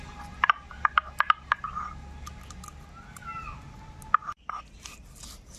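Cashews being crushed and ground with a stone roller on a flat stone slab (shil-nora): a run of sharp cracks about half a second in, then repeated rasping strokes of stone over stone in the second half.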